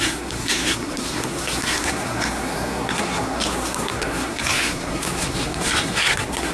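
Trading cards being set down and slid into place on a tabletop: scattered light clicks and taps over a faint steady low room hum.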